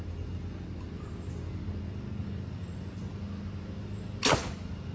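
A compound bow shot once, about four and a half seconds in: a single sharp crack as the string is released and the arrow goes through the paper-tuning sheet into the target, over a steady low hum.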